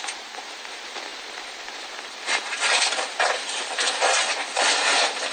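A savannah monitor scrabbling across loose soil substrate: near quiet at first, then from about halfway through, a run of short, faint scratches and rustles.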